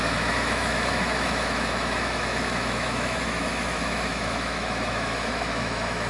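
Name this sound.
tractor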